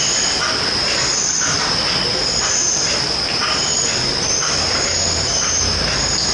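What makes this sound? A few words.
insect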